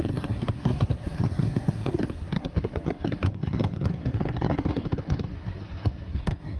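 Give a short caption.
Fireworks going off.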